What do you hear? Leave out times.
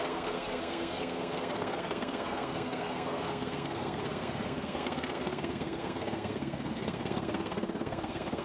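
Sikorsky UH-60 Black Hawk helicopters running, a steady whine from the twin turboshaft engines over the fast chop of the rotor blades.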